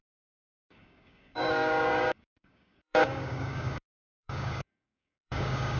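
Freight locomotive air horn blowing as the train reaches the grade crossing, a chord of steady tones loudest about one and a half seconds in. It comes in short chopped pieces broken by silent gaps, later ones carrying the low rumble of the diesel locomotive passing.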